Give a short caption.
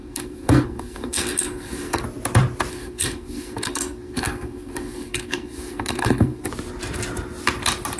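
Small plastic LEGO pieces being picked up and pressed onto a build: irregular light clicks and clatter.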